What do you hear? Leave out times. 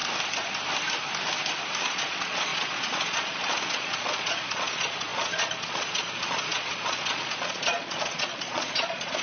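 Automatic PCB insertion machinery running: a steady, dense clatter of many fine metal clicks and rattles from its moving mechanisms and parts feeders.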